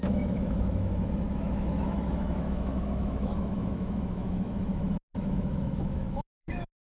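Steady low rumble and hum of a car heard from inside the cabin while it idles and creeps in traffic. The sound drops out completely three times, briefly, in the second half.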